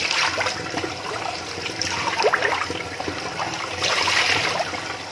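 Water from a garden hose running into a plastic basket of patin catfish as they are washed. Splashes of water come shortly after the start and again about four seconds in, with a few small knocks in between.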